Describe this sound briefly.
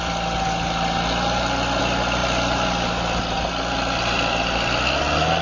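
A UAZ off-roader's engine running hard under load as it pulls through deep swamp mud.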